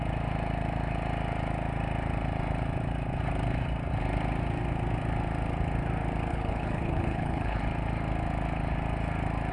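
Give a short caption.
Petrol-engined rail grinder running steadily, its abrasive wheel grinding the head of a steel rail to finish a fresh weld, with sparks flying. The small engine and the grinding of wheel on steel form one unbroken sound.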